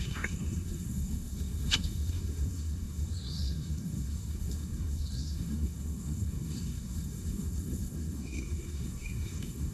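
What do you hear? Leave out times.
Outdoor ambience: a steady low rumble.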